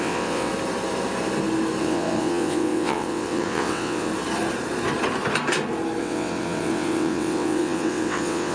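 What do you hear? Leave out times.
Komatsu PC200-8 hydraulic excavator working.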